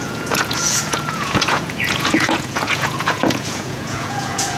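A few scattered sharp clicks and light knocks from handling at a stainless steel tray, over a faint steady background with a brief thin tone near the start and another near the end.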